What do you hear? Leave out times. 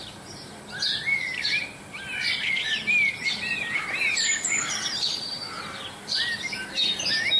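Small garden birds chirping and twittering. A dense stream of short, high chirps and quick warbling phrases from several birds overlaps throughout.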